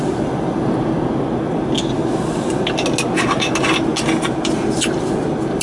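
Steady low hum inside a parked car's cabin, with a faint even tone running through it. From about one and a half seconds in, a scattering of small, sharp clicks and taps.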